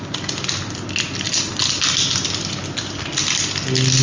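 Irregular crackling and crinkling of plastic packaging being handled and peeled from a toy surprise egg, the crackles coming thicker toward the end.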